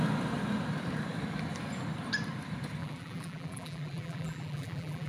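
Road traffic: a vehicle going by fades away, then a low steady engine hum comes in about three and a half seconds in. A few faint clicks and short high squeaks sound over it.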